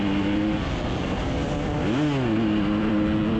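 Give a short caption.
Dirt bike engine running hard under the rider, heard close from a helmet camera with wind rush.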